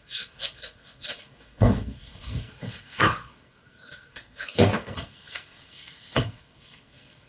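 Pieces of semi-dried eel handled and dropped in a stainless steel bowl: a handful of dull knocks against the bowl, with lighter clicks and rustling between.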